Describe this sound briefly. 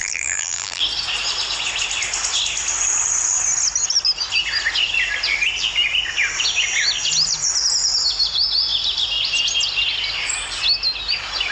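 Several birds chirping and singing in a dense, continuous chorus of high, quick chirps and trills.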